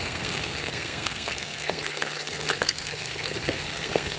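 Water streaming from the drain hole of an aluminium rowboat and splashing onto shoreline stones, a steady splashing hiss with scattered small crackles as the boat is drained.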